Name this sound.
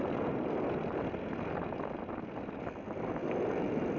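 bicycle ride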